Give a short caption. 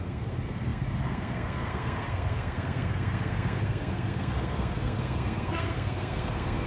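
Steady low rumble of outdoor background noise.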